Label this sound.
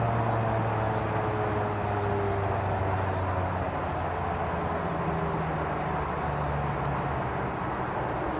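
warning siren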